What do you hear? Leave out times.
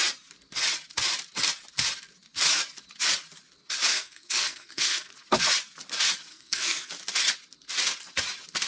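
Straw broom sweeping dry leaves, twigs and loose dirt across packed earth: quick, repeated scratchy strokes that keep on steadily.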